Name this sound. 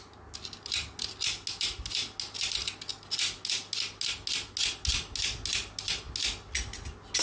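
utility knife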